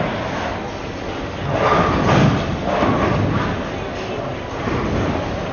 At the bowling alley with the recorder on the table behind the lane while playing a full game.
Ohio, United States, 2 February 2022